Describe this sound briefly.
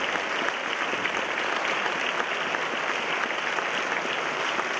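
A concert audience applauding steadily: many hands clapping at once in a dense, even clatter that holds its level.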